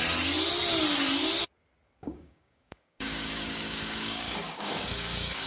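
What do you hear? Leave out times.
Angle grinder with a sanding disc working along the edge of a wooden board.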